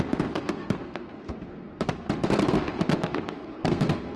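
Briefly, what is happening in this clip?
Aerial firework shells bursting in a display.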